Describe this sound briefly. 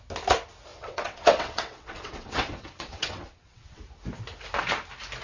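Sheet of wrapping paper rustling and crinkling as it is handled and laid onto a wooden tabletop, in a series of short, irregular bursts.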